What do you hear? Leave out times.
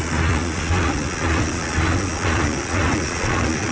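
Jet-powered fire truck's twin jet engines running at full blast.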